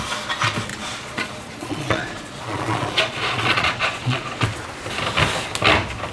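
Plywood baseboard trim being pushed and worked into place against the wall, wood scraping and knocking in a tight fit, with a sharper knock near the end.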